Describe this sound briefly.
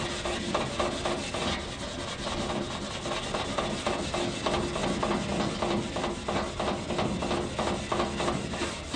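Red Scotch-Brite abrasive hand pad scrubbing back and forth along the lip of a stainless steel grill firebox, a fast, continuous rasping rub, brightening the stainless.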